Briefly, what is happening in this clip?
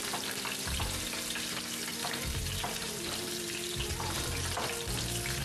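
Beer-battered fish frying in hot oil: a steady sizzle with scattered crackling pops.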